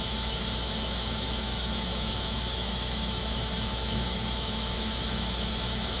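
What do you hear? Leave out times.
Steady rushing and humming of a distillery's running column still and its equipment.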